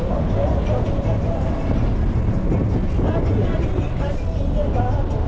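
Inside a moving bus: the steady low rumble of the engine and tyres on the highway, with indistinct voices talking over it.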